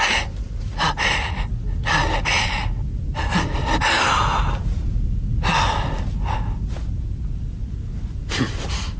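A boy's voice breathing hard in ragged gasps and sighs, about eight breaths with short pauses between them. It is the sound of anger and distress.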